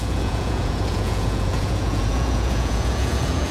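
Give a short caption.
CSX freight train passing at close range.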